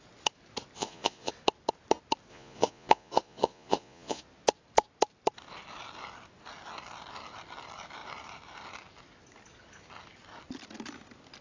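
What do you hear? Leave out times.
Stone pestle pounding red chilies in a wooden mortar.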